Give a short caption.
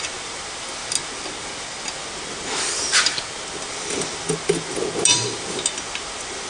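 Irregular sharp metal clicks and clinks as heavy-duty valve springs and retainers are compressed and fitted on a Cummins 5.9L 12-valve cylinder head with a hand-held valve spring compressor, with some light handling rustle.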